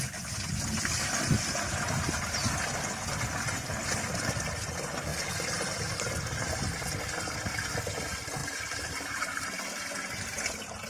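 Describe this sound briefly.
Murky liquid filtrate poured in a steady stream from a stainless-steel bucket into a 14-litre plastic watering can.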